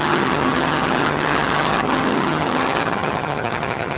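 Petrol lawn mower engine running steadily, then dropping in pitch about two seconds in as the engine slows.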